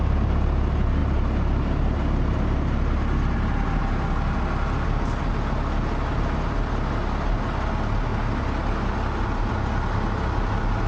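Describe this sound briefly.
International DT466 diesel engine of a medium-duty truck idling steadily.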